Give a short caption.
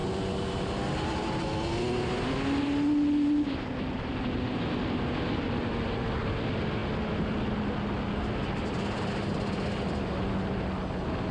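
1990 Yamaha Banshee's two-stroke twin-cylinder engine running as the ATV is ridden along a dirt track.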